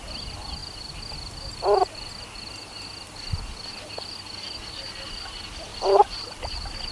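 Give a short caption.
Insects chirping in a steady, fast-pulsing high trill.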